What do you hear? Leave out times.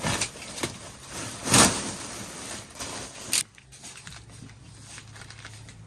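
Foil-faced insulation on old round ductwork crinkling and tearing as it is pulled down by hand.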